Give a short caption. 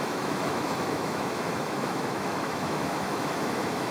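Whitewater rapids rushing steadily.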